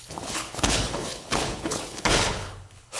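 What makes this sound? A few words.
breathing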